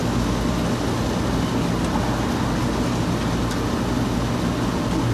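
Steady low mechanical hum with an even hiss, unchanging throughout.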